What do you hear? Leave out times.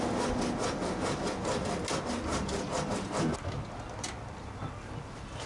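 Steel bicycle brake cable scraping as it is drawn by hand through a cantilever straddle-cable bridge.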